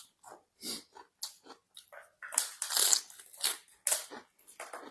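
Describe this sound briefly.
Close-up chewing of crisp raw vegetables and lettuce, a steady run of irregular wet crunches.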